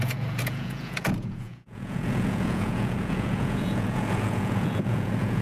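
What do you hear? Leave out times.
Diesel ambulance van driving, heard from inside the cab: a steady low engine and road drone.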